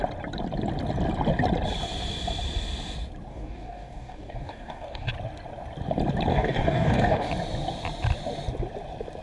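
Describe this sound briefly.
Scuba diver breathing through a regulator underwater.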